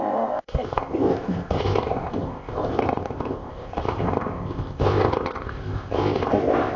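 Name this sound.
lion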